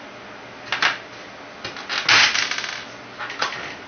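Short hard-plastic clicks and scrapes from LEDs being pressed into a Lite Brite pegboard, with one louder rattling clatter about halfway through.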